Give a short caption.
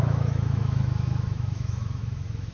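A motor vehicle passing.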